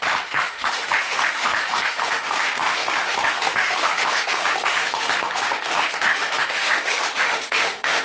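Audience applauding: a long round of many hands clapping that starts suddenly.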